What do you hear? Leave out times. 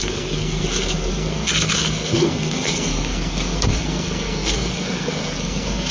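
An engine running steadily with a low, even hum. A few sharp clicks and knocks come in the later part.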